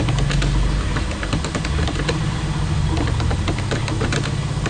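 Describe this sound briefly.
Typing on a computer keyboard.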